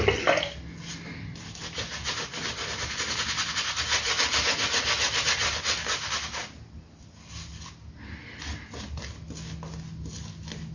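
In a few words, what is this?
shaving brush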